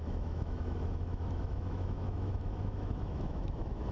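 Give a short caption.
Dual-sport motorcycle's single-cylinder engine running steadily at cruising speed on a dirt road, heard from on the bike, with wind rushing over the microphone.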